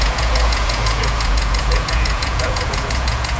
berlin: urbanstraße - the city, the country & me: broken outside lamp
the city, the country & me: august 15, 2010